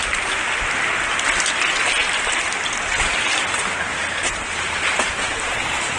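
Steady rush of sea surf on a rocky shore, mixed with wind.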